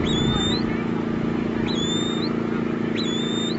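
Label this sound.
shepherd's whistle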